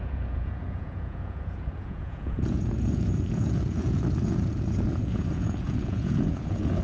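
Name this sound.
semi truck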